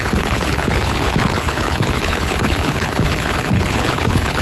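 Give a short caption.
Rain falling on a wet street and paving.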